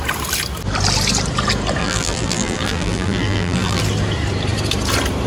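Water splashing and sloshing in shallow river water, with many short splashes, over a low steady rumble that grows stronger about half a second in.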